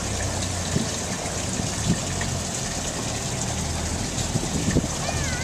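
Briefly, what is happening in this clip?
Boat motor running with water rushing along the hull and wind buffeting the microphone.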